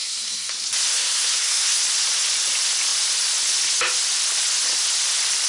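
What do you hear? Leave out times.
Pork chops and chopped onions sizzling in hot fat on a plow-disc pan (disco de arado): a steady, dense frying hiss with a few small pops.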